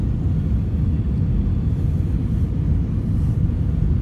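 Airliner cabin noise in flight: the steady, low rumble of the engines and air rushing past the fuselage, heard from a window seat.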